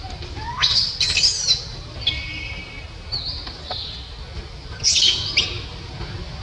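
Newborn macaque crying in shrill, high-pitched squeals that come in short bursts, one rising squeal about half a second in and the loudest burst a little past four and a half seconds in.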